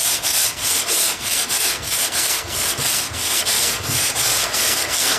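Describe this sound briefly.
Hand sanding block scrubbed back and forth over the epoxy-primed steel Oldsmobile deck lid in quick, even strokes: block sanding to cut down heavy sand scratches and thin the epoxy coat before primer surfacer.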